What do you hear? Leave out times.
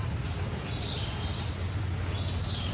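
Outdoor ambience: a steady high-pitched insect drone over a low rumble.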